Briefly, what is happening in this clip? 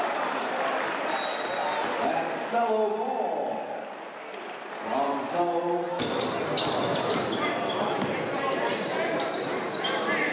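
Live basketball game sound in a large gym: the ball bouncing on the hardwood court amid the voices of players and spectators, with the sound changing abruptly at several cuts.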